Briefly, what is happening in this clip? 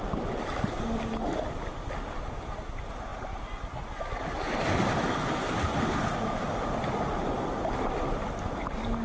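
Sea water sloshing and splashing around a waterproof action camera as a swimmer in fins wades in and goes under.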